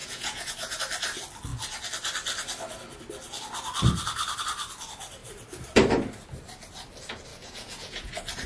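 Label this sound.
toothbrush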